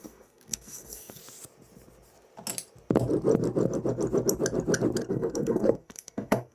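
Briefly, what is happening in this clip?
Hand tools working leather on a workbench: scattered clicks, taps and short scrapes.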